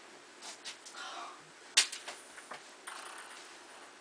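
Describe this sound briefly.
Light clicks and taps at irregular intervals from a ping-pong ball on a polished wooden table top as it is put down and batted about by a cat.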